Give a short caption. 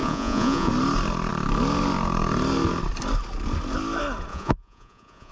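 Husqvarna TX 300 two-stroke dirt bike engine revving up and down over and over as the bike is ridden hard through a race course.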